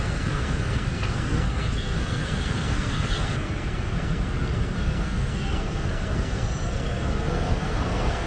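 Busy city street ambience: a steady rumble of passing traffic with voices of passers-by.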